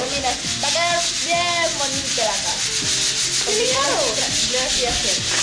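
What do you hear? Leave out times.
Sandpaper rubbed by hand over a painted plaster wall, a steady scraping hiss, stripping old paint to ready the wall for repainting. Short gliding pitched sounds come over it a few times.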